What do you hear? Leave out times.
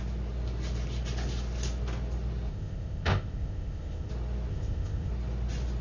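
Kitchen knife cutting through a whole onion on a cutting board: a few sharp knocks as the blade meets the board.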